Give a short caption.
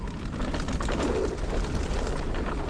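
Mountain bike rolling fast down a dirt jump trail: a heavy, steady rumble of wind buffeting the microphone, with tyres running over dirt and short rattles from the bike.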